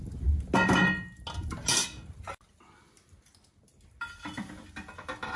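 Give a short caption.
Cast iron Dutch oven and lid clanking, with a metal fire shovel scraping across the hearth and tipping hot coals onto the pot. The sound comes as scattered separate knocks and scrapes.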